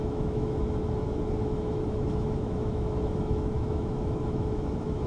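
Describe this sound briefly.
Interior noise of a Class 444 Siemens Desiro electric multiple unit running on the line as it draws into a station: a low rumble from wheels on track with a few louder bumps and a steady hum.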